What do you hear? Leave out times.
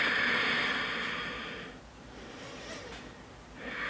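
A woman's deep, audible breaths: three long breath sounds.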